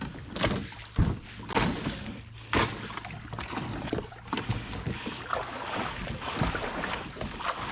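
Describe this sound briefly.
Plastic kayak hulls knocking and scraping against fallen logs as a kayak is dragged over a logjam: a string of irregular thuds and bumps.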